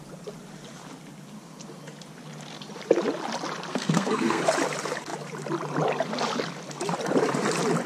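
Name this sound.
kayak paddle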